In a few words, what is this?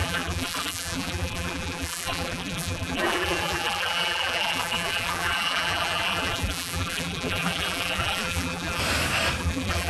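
pencil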